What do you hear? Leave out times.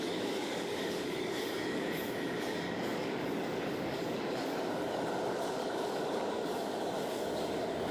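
New York City subway train running through an underground station on the express track, passing without stopping: a steady, loud sound of steel wheels on rail with rapid clicks over the rail joints.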